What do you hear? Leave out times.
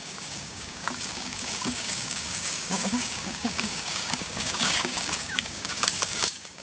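Monkeys calling with short grunts.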